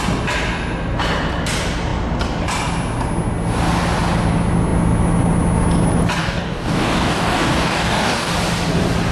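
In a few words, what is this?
folding machine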